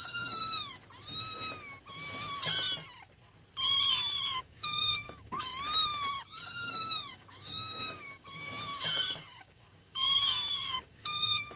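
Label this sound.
kitten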